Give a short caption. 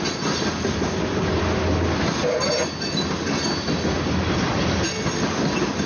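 Freight train of open-top coal cars rolling past, a steady loud noise of steel wheels on rail with clacking over rail joints and brief high wheel squeals now and then.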